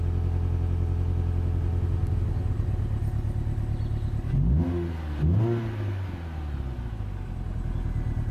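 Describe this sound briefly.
Car engine, a 2005 Mini Cooper's four-cylinder, running at a steady idle.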